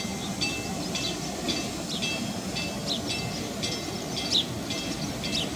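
Bascule bridge warning bell ringing steadily, about two strokes a second, while the bridge span stands raised. A few short bird chirps sound over a steady low background hum.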